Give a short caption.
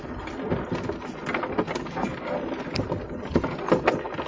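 Irregular clicking and scratching from a live mud crab being tied with string.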